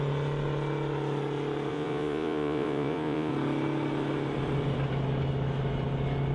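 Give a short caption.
Big farm tractor's engine running steadily while pulling a plow: a loud, steady low drone with no breaks.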